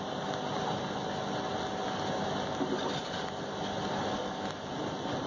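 Steady rain mixed with the low, even hum of diesel locomotive engines, heard from a slowly moving passenger train.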